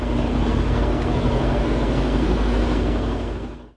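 Steady low mechanical hum with a faint constant tone, fading out to silence near the end.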